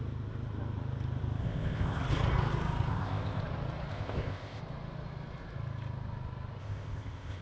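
Motorcycle running along a road, with a steady low rumble of engine and wind on the microphone, easing off a little about four and a half seconds in.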